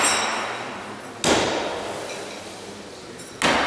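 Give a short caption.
Throwing knives striking wooden target boards.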